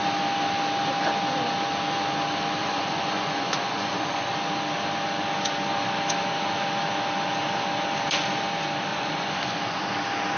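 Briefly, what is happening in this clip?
Steady hum of a laminar flow cabinet's blower fan. Over it come scattered light clicks and crinkles of foil and glassware being handled.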